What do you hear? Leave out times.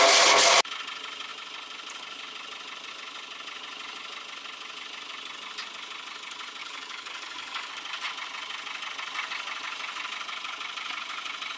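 A hazelnut thresher (patoz) runs loud and steady, with a continuous whine over its running noise.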